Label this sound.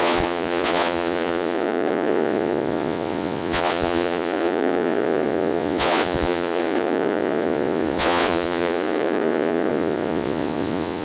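rifle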